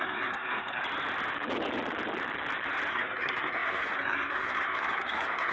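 Cars racing side by side at highway speed, a Mazda RX-8 among them: a loud, steady rush of engine, tyre and wind noise, with a brief deeper swell about one and a half seconds in.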